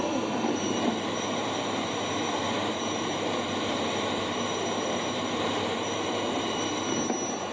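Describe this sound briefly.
Hoover single-cyclonic bagless canister vacuum cleaner running at full speed, a steady loud rush of air with a high motor whine, as it is worked across a tiled floor.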